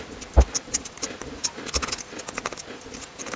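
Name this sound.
brake caliper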